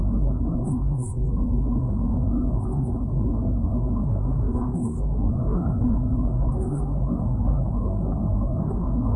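Steady low hum, with faint soft scratches every second or so as a metal crochet hook draws cotton thread through the stitches.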